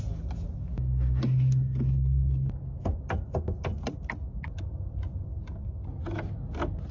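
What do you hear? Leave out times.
A run of light, irregular clicks and taps from a Ferrari's cabin controls being handled.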